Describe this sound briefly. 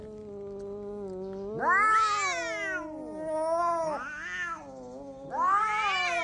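Two domestic cats caterwauling at each other in a face-off: a run of long, wavering yowls that rise and fall in pitch, one after another with short pauses. These are the threat yowls of a territorial standoff between the cats.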